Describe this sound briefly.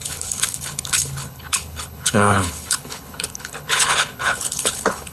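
Close-miked chewing and biting of raw yellowtail wrapped in white kimchi: many small wet clicks and crunches.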